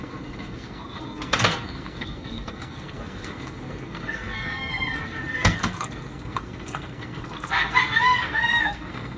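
A rooster crowing: a short call about four seconds in, then a fuller crow of several rising-and-falling notes near the end. Two sharp knocks, about one and five seconds in, sit over a steady low hiss.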